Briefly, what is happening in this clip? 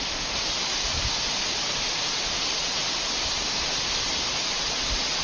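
Waterfall: falling water making a steady, even hiss that does not change.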